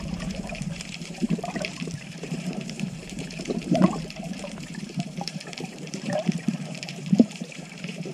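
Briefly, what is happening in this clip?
Underwater water noise heard through a camera housing while swimming over a reef: sloshing and gurgling water with a steady crackle of fine clicks and heavy low rumbling surges.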